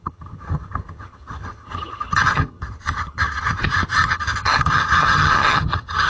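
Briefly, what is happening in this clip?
A GoPro in its waterproof housing is lowered from a bridge into the water. It knocks and scrapes in handling and against the wood.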